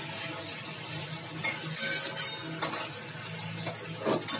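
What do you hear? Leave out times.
A spatula scrapes and knocks against a kadai while fish in mustard gravy simmers with a faint steady sizzle on a low flame.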